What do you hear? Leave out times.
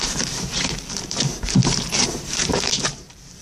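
Homemade slime packed with plastic beads being squished and stretched in the hands, giving irregular crunchy crackles and clicks.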